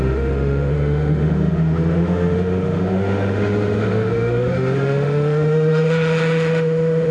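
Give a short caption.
Sport motorcycle engine running at highway speed under heavy wind noise on the microphone.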